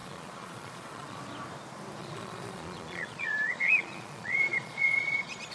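Bumblebee buzzing low and steady at chive flowers. About three seconds in, a bird calls: a few short whistled notes, then a longer held whistle. The bird's whistles are the loudest sound.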